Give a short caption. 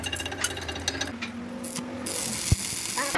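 Quick-cut metalworking sounds on a truck axle shaft. Mid-way there is the crackling, sputtering of arc welding.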